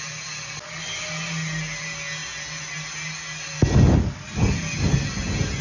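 A power tool runs steadily as it trims a steel knife bolster, with a steady low hum under a high whine. About three and a half seconds in it gives way to a gas forge burner running with a loud, rough, fluttering rush.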